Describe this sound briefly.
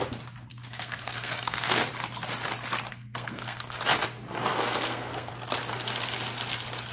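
Plastic cereal-bag liner crinkling and rustling as the cereal box is opened and the bag pulled out and opened, with cereal pouring into a bowl.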